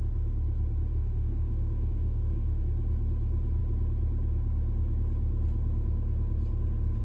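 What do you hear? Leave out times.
Alexander Dennis Enviro400 MMC double-decker bus heard from a passenger seat while driving: a steady low engine and road rumble with faint steady whines.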